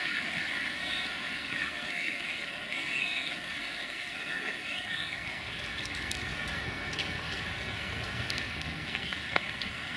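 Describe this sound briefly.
DH2 'Wadloper' diesel railcar approaching and passing close.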